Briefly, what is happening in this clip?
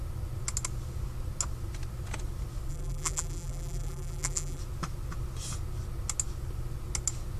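Computer keyboard typing: irregular keystrokes and clicks, some in quick runs, over a steady low hum.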